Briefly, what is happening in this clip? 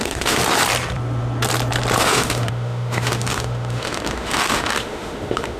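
Packaging crinkling and rustling in irregular bursts as it is handled, over a steady low hum.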